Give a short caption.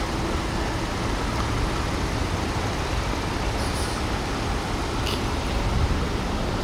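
Steady outdoor background noise: a low rumble of distant city traffic mixed with wind on the microphone.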